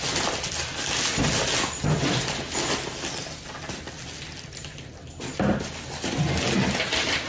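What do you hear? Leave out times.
A plastic poly mailer rustling and crinkling in irregular bursts as hands open it and rummage inside.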